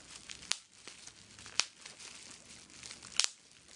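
Small-bubble plastic bubble wrap being squeezed and twisted by hand, crinkling steadily, with a few sharp pops as bubbles burst.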